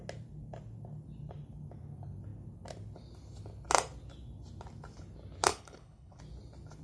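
Screwdriver working at the battery-cover screw on a plastic multimeter case: quiet handling and scraping, broken by a few sharp plastic clicks, the loudest about three and a half and five and a half seconds in.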